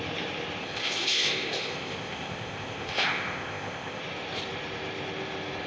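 Stainless-steel centrifugal dewatering machine spinning a load of freshly blanched potato strips to throw off the water. It gives a steady motor hum and rumble, with brief hisses about a second in and again around three seconds.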